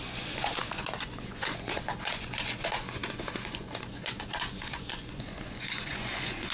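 A sheet of paper being folded and pressed by hand into a paper airplane: irregular crinkles and crackles as the thick folds are creased and the wings are opened out.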